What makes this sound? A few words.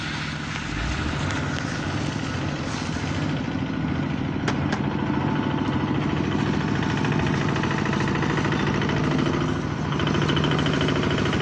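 engine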